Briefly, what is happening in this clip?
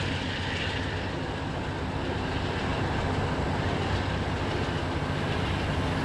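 Diesel freight trains crossing a long stone arch railway bridge.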